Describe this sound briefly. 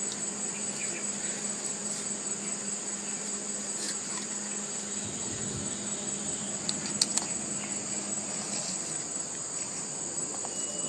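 Steady high-pitched chirring of insects such as crickets.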